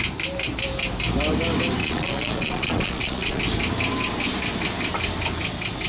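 A rapid, even ticking, about six ticks a second, over a low rumble, with faint voices in the background.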